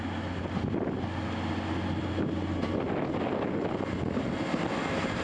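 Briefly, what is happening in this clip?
TransPennine Express Class 185 diesel multiple unit passing and pulling away: its diesel engines run with a steady low note while the wheels click over rail joints and pointwork.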